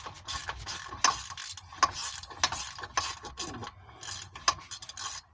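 Ratchet wrench clicking in short, uneven strokes, several clicks a second, as it loosens an exhaust bolt.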